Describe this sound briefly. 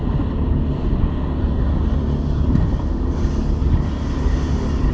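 A boat running underway over open water.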